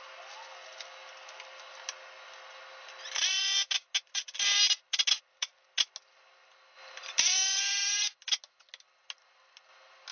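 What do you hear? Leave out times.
Power drill run in several short bursts, drilling pilot holes into a Baltic birch plywood block, with the motor's pitch climbing as it spins up and scattered clicks and knocks between bursts.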